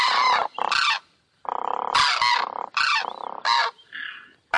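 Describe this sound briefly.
Common cranes calling.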